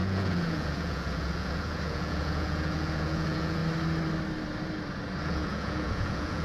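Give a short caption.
Interior sound of an Optare Vecta single-deck bus under way.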